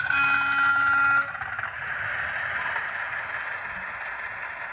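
DCC sound decoder in an OO gauge model Class 50 diesel locomotive, played through the model's small speaker. A horn note sounds for about a second near the start, then the recorded English Electric diesel engine sound runs on steadily.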